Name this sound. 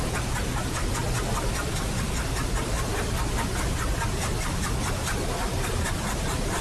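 paintbrush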